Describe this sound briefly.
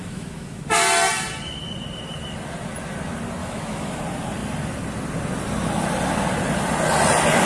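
Road traffic on a hairpin bend: engines of cars, motorcycles and buses running past in a steady drone.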